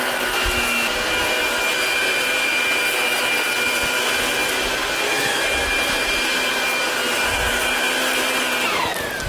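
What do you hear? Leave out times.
ProTeam upright commercial vacuum cleaner running steadily with a high motor whine as it is pushed back and forth, pre-vacuuming a soiled carpet.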